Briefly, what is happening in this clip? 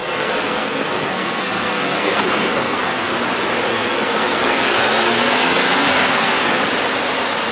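Road traffic noise.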